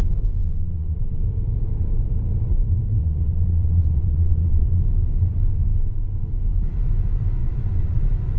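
Steady low road rumble inside the cabin of a moving Volkswagen car, from its tyres and engine while driving.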